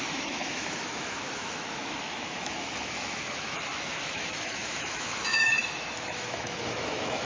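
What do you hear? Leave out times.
Trams running on street track.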